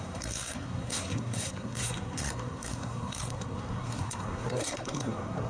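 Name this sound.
ratchet wrench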